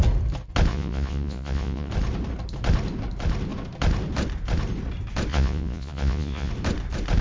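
Handgun gunfire in a film shootout: many shots in quick, irregular succession, some overlapping.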